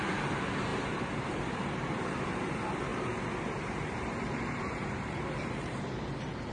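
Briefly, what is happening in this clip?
Distant city road traffic heard from high above.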